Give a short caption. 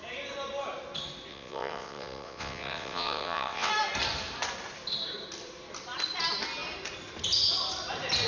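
Basketball dribbled and bouncing on a hardwood gym floor during a game, mixed with indistinct voices of players and spectators calling out, all echoing in the large gymnasium.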